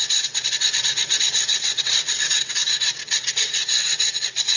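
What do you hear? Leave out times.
Emery cloth rubbed quickly back and forth over the freshly cut rim of a glass bottle, grit scraping on glass to take down the sharp cut edges.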